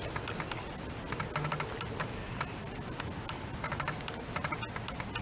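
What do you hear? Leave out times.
Cats chewing and crunching dry treats off newspaper, giving irregular sharp clicks and crunches. A steady high-pitched tone runs underneath.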